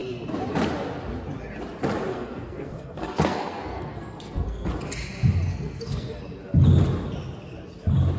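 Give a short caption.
A squash rally.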